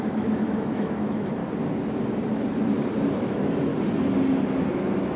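Steady vehicle noise: an engine hum over a rushing road rumble.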